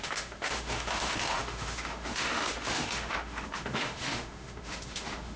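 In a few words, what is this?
paper envelope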